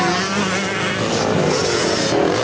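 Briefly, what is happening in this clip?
Several dirt bike engines revving at once, their pitch rising and falling as the bikes race around the track and over the jumps.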